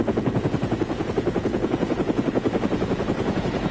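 Helicopter rotor blades chopping in a rapid, even beat.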